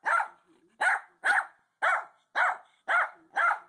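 Small dog barking repeatedly: eight short, sharp barks, about two a second, loosely in pairs.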